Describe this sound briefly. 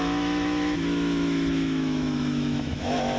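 2016 Yamaha R1's crossplane inline-four engine with a cat-delete exhaust, heard onboard at track pace: the engine note climbs and falls repeatedly with throttle and gear changes.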